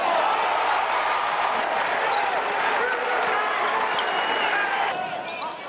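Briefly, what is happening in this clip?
Live basketball arena sound: crowd noise and voices, with a ball dribbling on the hardwood court.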